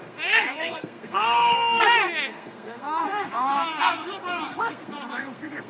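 Men's voices shouting and calling out across a football training pitch, with one long held shout about one and a half seconds in.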